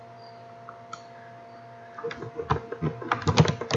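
Typing on a computer keyboard: a single click about a second in, then a quick run of keystrokes from about halfway through.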